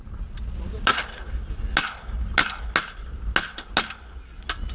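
Volley of shotgun blasts from three hunters firing at teal: six loud shots in quick, uneven succession over about three seconds, then a fainter crack near the end.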